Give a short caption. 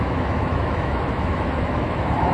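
Tsukuba Express electric train heard from inside the car as it picks up speed.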